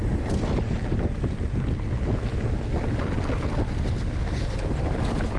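Wind buffeting the microphone over the rumble of mountain bike tyres rolling fast on a dry dirt trail strewn with leaves, with small clicks and rattles from the bike.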